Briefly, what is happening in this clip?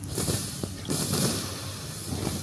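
Lumps of burning charcoal clinking and scraping as a flat metal scoop digs them out of a charcoal stove to lower the heat.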